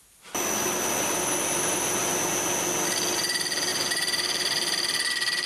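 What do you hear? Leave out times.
A few light metal clicks as a boring bar is set in the lathe's toolpost.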